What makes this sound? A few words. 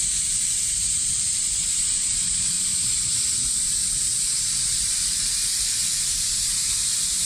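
aerosol can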